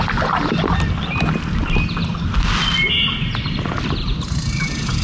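Kayak paddling on a river: the paddle dipping and dripping, with a brief splash about two and a half seconds in and a few light knocks. Short bird chirps sound several times.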